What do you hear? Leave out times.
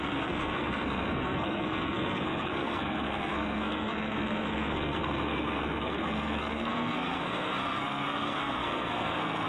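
Motorcycle ridden at road speed, heard onboard: a loud, steady rush of wind noise over the microphone with the engine note underneath, its pitch rising and falling as the throttle opens and closes through the bends.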